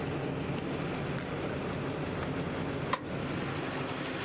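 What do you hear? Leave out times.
Idling engine of a 2008 Chevrolet Silverado 2500HD, a 6.6-litre LMM Duramax V8 turbodiesel, running steadily.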